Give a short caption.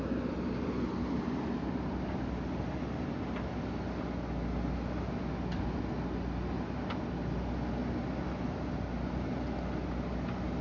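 A JCB 3DX Super backhoe loader's diesel engine running steadily under hydraulic load while its backhoe digs a trench.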